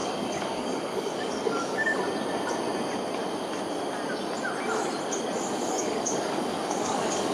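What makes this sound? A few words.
birds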